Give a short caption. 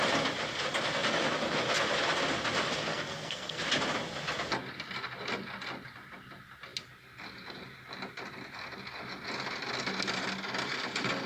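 Heavy downpour: a steady hiss of rain with fine drop ticks.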